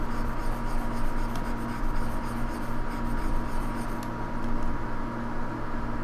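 Steady electrical hum and hiss on a desktop microphone, with faint scratching from a stylus or mouse working the brush strokes that stops a little over three and a half seconds in.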